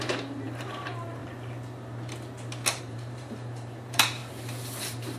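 Light clicks and clatter of toy trains and wooden track pieces being handled, with two sharper knocks about two and a half and three and a half seconds in, over a steady low hum.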